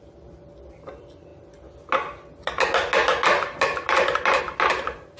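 Metal spoon stirring chia seeds in water inside a glass jar, clinking quickly and unevenly against the glass, about four clinks a second, starting about one and a half seconds in.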